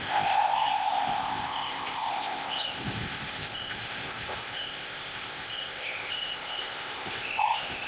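Buffy fish owl giving a wavering, wailing call that lasts about two seconds, with a few short calls near the end. A steady high insect drone runs underneath.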